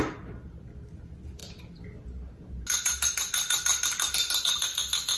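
An egg cracked with one sharp tap against the rim of a ceramic bowl. About two and a half seconds in, chopsticks start beating the egg in the bowl: rapid, steady clinking against the ceramic, several strikes a second.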